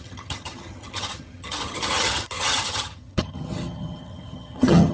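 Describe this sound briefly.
Automatic pet feeder dispensing dry kibble into its tray: two stretches of pellets rattling down.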